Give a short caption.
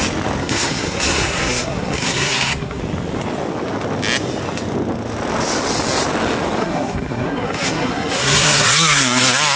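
Motocross dirt bike engines running hard around the track, revving up and down.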